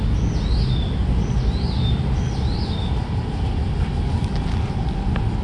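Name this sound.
bird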